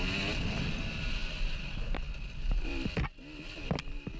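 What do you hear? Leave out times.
KTM EXC 300 two-stroke single-cylinder enduro motorcycle engine revving up and down as the bike is ridden hard along a dirt track, with rattling from the bike over the bumps.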